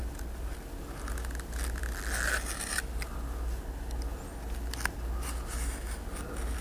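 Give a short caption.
Craft knife cutting through stout leather, trimming a holster's lining flush with the edge: quiet scraping strokes.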